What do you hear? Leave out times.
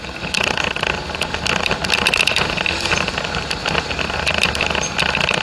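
Polaris four-wheeler (ATV) engine running steadily as the machine rides a rough dirt trail, with irregular clattering and rattling in spells over the bumps.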